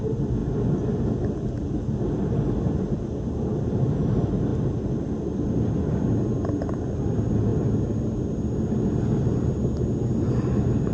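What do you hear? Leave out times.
CN freight train of double-stacked intermodal container cars rolling through a level crossing, heard from inside a car's closed cabin as a steady, muffled low rumble.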